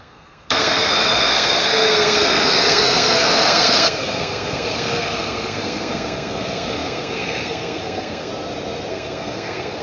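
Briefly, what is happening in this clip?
Fighter jet engines running: F-35A Lightning II single turbofans, a steady rushing noise with a high whine and a lower hum.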